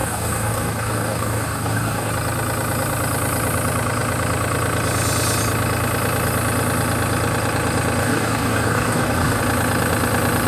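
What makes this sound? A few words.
tractor engine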